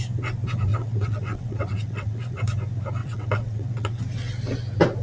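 Felt-tip marker writing on paper: a run of short, faint scratching strokes as words are written out, with one louder brief knock near the end.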